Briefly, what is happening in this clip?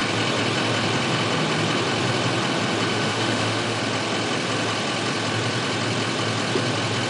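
Motorcade vehicle engines idling steadily, an even hum with a few steady tones in it.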